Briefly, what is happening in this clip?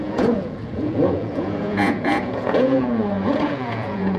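Jet ski engine revving up and down again and again as the craft carves tight turns.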